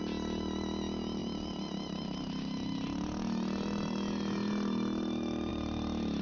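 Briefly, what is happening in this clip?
Rebuilt small engine of a home-built lawn tractor running hard under load in the snow, its revs rising and falling as it is throttled.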